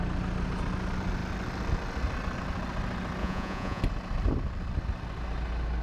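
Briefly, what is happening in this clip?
Massey Ferguson 3709 F tractor's diesel engine idling steadily.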